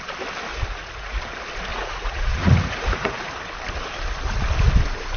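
River current rushing and lapping around a kayak hull, with wind buffeting the microphone as a low rumble that grows stronger toward the end. A couple of soft knocks come about halfway through.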